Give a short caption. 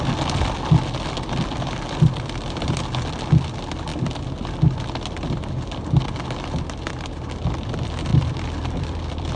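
Heavy rain drumming on a car's windshield and roof, heard inside the cabin over a steady low hum.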